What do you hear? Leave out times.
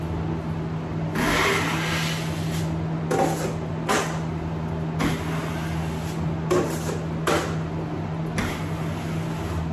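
Drywall knife and trowel working joint compound across a wall in a skim coat.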